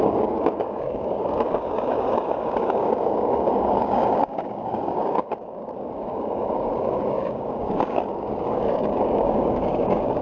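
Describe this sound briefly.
Skateboard wheels rolling over smooth concrete: a steady rolling rumble that swells and eases with speed, broken by occasional sharp clicks.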